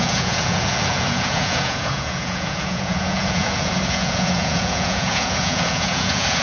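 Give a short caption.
187 hp Yanmar HS2000 sugarcane harvester running steadily under load as it cuts and chops standing cane, mixed with the engine of the cane truck driving alongside: a steady low engine drone over a wide mechanical rush.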